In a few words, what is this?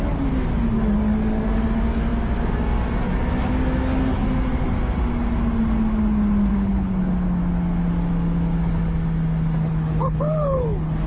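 car engine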